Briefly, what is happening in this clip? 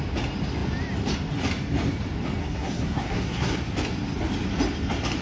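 Passenger coaches of a train rolling slowly past, their wheels clicking over the rail joints over a steady low rumble.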